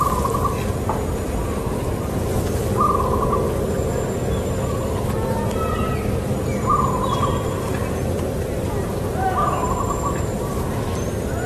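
A bird calling a short, even note, four times about three seconds apart, over steady outdoor background noise with faint high chirps.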